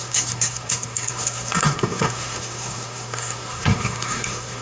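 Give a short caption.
Scattered clicks and taps of small metal and plastic parts being handled as the choke gasket and thermostat coil housing are fitted onto a Carter YFA carburetor, over a steady low hum.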